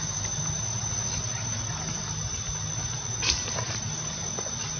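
Steady, high-pitched chorus of insects trilling without a break, over a low steady hum, with a few faint clicks.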